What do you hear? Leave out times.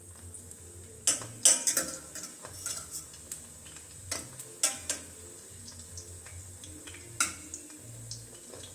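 A metal knife clinking and scraping against a frying pan as dumplings are turned in hot oil.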